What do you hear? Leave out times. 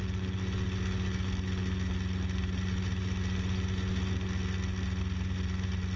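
X-Air microlight's engine and propeller running steadily in flight, a loud, even drone with no change in pitch.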